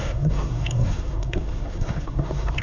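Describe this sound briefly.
Close-miked chewing and mouth sounds of a person eating rice and egg curry by hand: a steady run of short wet clicks and smacks, with fingers mixing rice and gravy in a steel plate.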